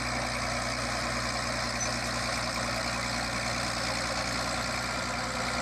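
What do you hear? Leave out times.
Crawler bulldozer's diesel engine running steadily at an even pitch as the machine pushes soil with its blade.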